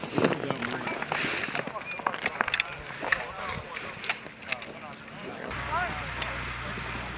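Sharp clicks and light metallic rattles of razor wire being tied to a steel picket with wire ties, under faint voices. About five and a half seconds in, a low steady hum sets in.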